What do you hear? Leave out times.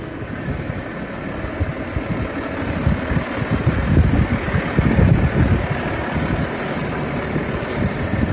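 Case IH Puma 165 tractor's six-cylinder diesel engine idling steadily, with wind buffeting the microphone in irregular low gusts.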